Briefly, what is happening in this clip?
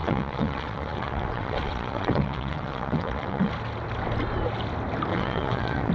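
Dragon boat on the water: paddles splash and knock at irregular intervals over a steady low rumble.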